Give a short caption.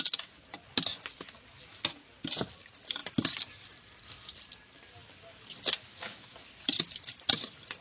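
Metal spoon stirring raw fish and vinegar in a ceramic bowl.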